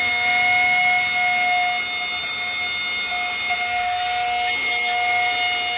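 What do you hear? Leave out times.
Autoommo cordless handheld vacuum's 70-watt motor running with a steady high whine.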